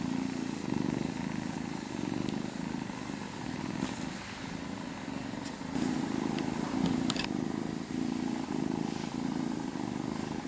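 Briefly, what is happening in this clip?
Kitten purring steadily and close up while being stroked under the chin.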